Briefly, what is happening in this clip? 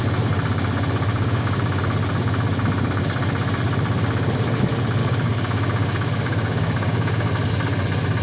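Motorized rice thresher running steadily, its small engine droning evenly while bundles of rice stalks are fed into the spinning threshing drum.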